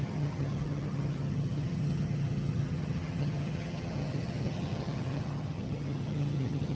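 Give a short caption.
Road traffic passing on a highway.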